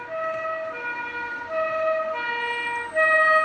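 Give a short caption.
Two-tone ambulance siren alternating between a high and a low note, growing steadily louder as it approaches.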